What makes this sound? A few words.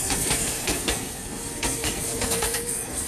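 freight train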